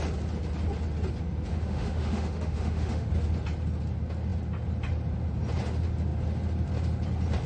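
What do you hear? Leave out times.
Cabin noise inside a moving Zhong Tong LCK6180GC articulated bus: the steady low drone of its Doosan GL11K CNG engine and drivetrain with road noise. Scattered rattles and knocks come from the cabin fittings.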